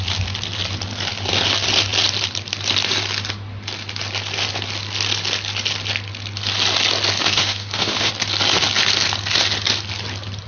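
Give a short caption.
Thin clear plastic bag crinkling as the sandals inside it are handled, in two longer stretches of rustling with a short break between them, over a low steady hum.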